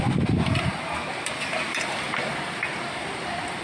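Light metallic clicks and clinks of rear drum-brake parts being handled: a brake shoe and the brake drum. A short stretch of handling noise at the start, then four sharp clicks about half a second apart.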